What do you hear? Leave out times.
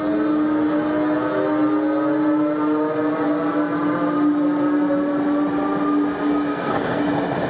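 Czech Railways class 362 electric locomotive hauling passenger coaches as it gets under way.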